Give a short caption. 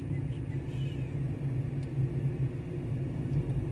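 Car driving slowly, its engine and tyre noise heard from inside the cabin as a steady low rumble.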